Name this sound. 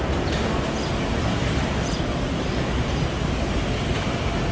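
subway train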